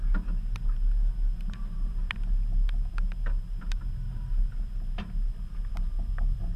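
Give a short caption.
Steady low rumble aboard an aluminium fishing boat at sea, with scattered short knocks and clicks from gear being handled on deck.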